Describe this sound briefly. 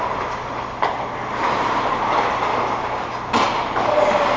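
Ice hockey play in an echoing rink: skate blades scraping the ice steadily, cut by three sharp cracks of stick and puck.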